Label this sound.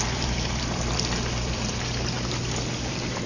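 deep frying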